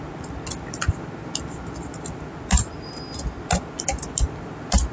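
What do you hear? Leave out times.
Typing on a computer keyboard: irregular, soft key clicks, with a handful of louder keystrokes among them.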